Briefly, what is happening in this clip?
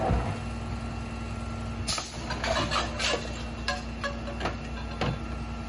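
Rear-loader garbage truck's diesel engine idling steadily while small plastic recycling bins are tipped into the hopper.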